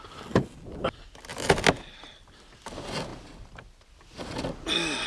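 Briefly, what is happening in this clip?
A plastic kayak and its paddle breaking through thin plate ice: crunching and scraping of ice against the hull.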